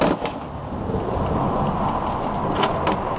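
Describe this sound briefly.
Steady loud rumbling noise with several sharp knocks.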